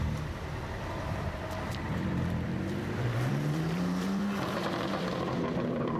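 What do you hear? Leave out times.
Two BMW M4s' twin-turbo straight-six engines revving and accelerating away, one after the other, the engine note climbing again and again with each pull.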